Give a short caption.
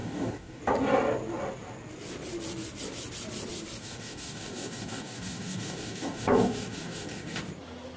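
Cloth rubbing oil into a wooden axe handle: faint, intermittent wiping and scuffing strokes, with a few louder brushes.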